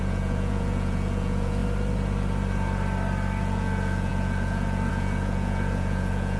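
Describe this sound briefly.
Kubota BX25D sub-compact tractor's three-cylinder diesel engine running steadily under load while pushing snow with a loader-mounted plow, with a steady whine above the engine note.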